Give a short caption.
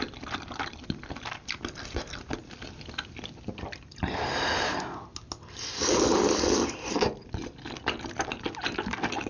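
Close-up eating sounds: wet chewing of rice cakes and fried snacks, with several long slurps of spicy tteokbokki broth from a ladle spread through.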